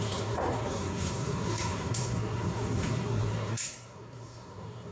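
Glass beer bottles being handled and set down on a countertop, giving a few sharp clinks and knocks. Under them runs a steady low rumble that cuts off suddenly about four seconds in.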